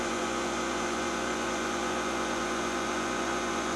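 Vevor 6.3-gallon twin-cylinder air compressor running steadily as it pumps up its tank, a smooth drone rather than a hammering.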